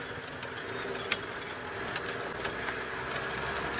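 Open safari vehicle's engine running steadily as it drives along a dirt track, heard faintly from inside the open cab, with a single light click about a second in.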